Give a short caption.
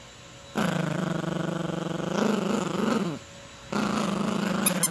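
Yorkshire terrier puppy growling in play while tugging on a plush toy.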